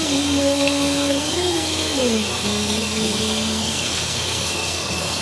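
Bathroom tap running steadily, a hiss of water into the sink while a face is washed. Over it a woman hums a slow tune in held notes, stopping about three seconds in.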